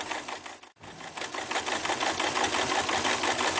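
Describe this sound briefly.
Reads 300 zigzag sewing machine stitching through a thick leather strap with a fast, even rattle.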